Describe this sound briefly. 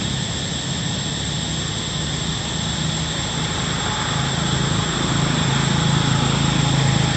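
Steady insect chorus in the trees, two high unbroken tones, with a low rumble underneath.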